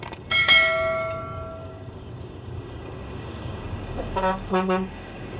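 Truck engine rumbling in the cab. Just before half a second in there are mouse clicks and a ringing notification-bell chime that fades over a second or so. About four and a half seconds in come a few short horn toots, and the low rumble swells toward the end as a loaded logging truck passes close by.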